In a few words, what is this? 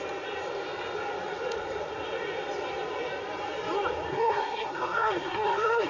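player shouts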